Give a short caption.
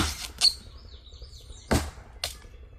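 Vintage Craftsman axe chopping the face-cut notch into a standing cherry trunk.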